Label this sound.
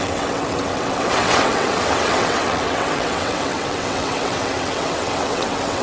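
ocean waves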